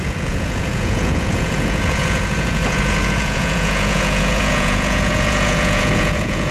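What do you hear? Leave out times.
Case 1845C skid steer's Case 4-390 four-cylinder diesel engine running steadily as the machine is driven and turned on dirt.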